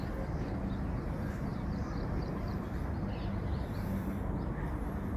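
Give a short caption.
Outdoor ambience: a steady low rumble.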